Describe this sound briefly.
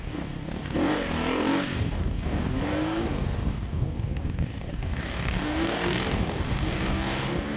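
Pit bike's small single-cylinder engine under way, its pitch climbing and dropping again and again as the rider opens and closes the throttle, with wind rush over the helmet camera.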